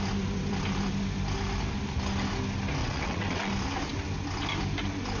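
Backhoe loader's diesel engine running steadily while its boom and bucket work, with a couple of short knocks a little past the middle.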